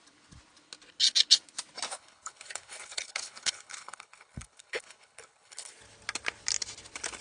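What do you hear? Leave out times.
Scattered light clicks, taps and rattles of thin plywood pieces and a steel rule being handled and set in place on a workbench.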